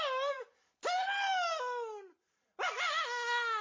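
A person's voice making three long, high-pitched cries with short gaps between them, each rising a little and then sliding down in pitch as it ends.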